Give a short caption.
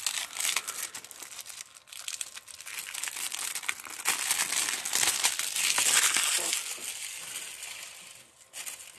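Plastic shrink wrap being torn and peeled off a Blu-ray case, crinkling and crackling.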